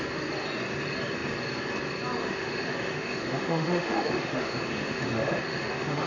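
A steady mechanical hum with several high, whining tones held throughout. A murmur of voices grows louder in the second half.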